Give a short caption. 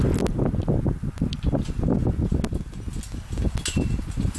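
Microphone handling noise: irregular low thumps and rubbing as the camera is held against clothing and moved about. Scattered light clicks come from the chain-link gate's padlock being handled.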